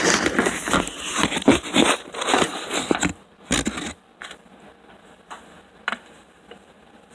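Handling noise from a phone being moved against clothing: dense rustling and scraping crackle with sharp clicks for about three seconds, one more short burst around four seconds in, then only a few faint clicks.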